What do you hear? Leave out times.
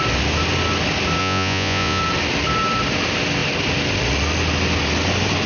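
Lovol wheel loader's diesel engine running under load, revving up a few times, while its reverse alarm sounds in three runs of steady, evenly spaced beeps as it backs away from the dump truck.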